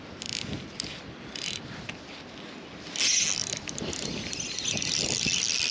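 Spinning fishing reel being cranked to wind in line: a few short high-pitched bursts, then from about halfway a louder, steady high whirring.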